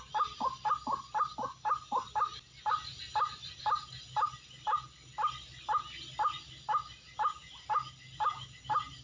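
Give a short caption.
White-breasted waterhen call.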